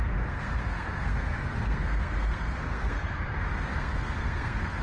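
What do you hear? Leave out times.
Steady noise of road traffic, a constant low rumble with no single vehicle standing out.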